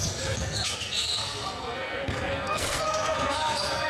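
Basketball court sounds: a ball bouncing with a few sharp hits, against the noise of voices in a large arena.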